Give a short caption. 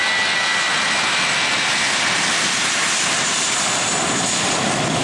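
Airbus A321's IAE V2500 turbofans running at takeoff power on the takeoff roll.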